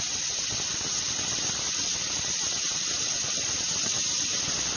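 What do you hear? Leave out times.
KPSh-80 round-grinding machine's abrasive belt sanding a wooden stick as it is fed through.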